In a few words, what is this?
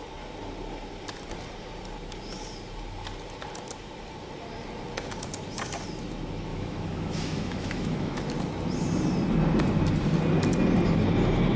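keyboard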